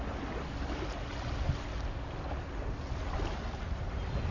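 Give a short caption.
Small waves washing onto a sandy beach.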